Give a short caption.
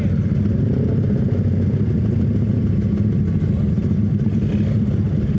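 Kawasaki Ninja RR 150 two-stroke single-cylinder engine idling steadily, with people talking nearby.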